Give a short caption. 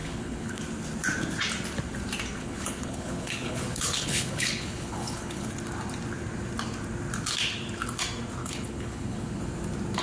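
A dog chewing a chicken leg, with irregular sharp crunches between quieter chewing.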